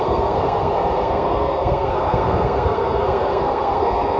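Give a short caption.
Steady hiss of an Icom IC-2730A dual-band FM radio with the squelch open, tuned for the SO-50 satellite but picking up no signal, only noise. Wind buffets the microphone underneath it.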